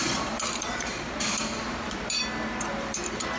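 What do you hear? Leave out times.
Metal chopsticks and a spoon clinking and scraping on a ceramic plate.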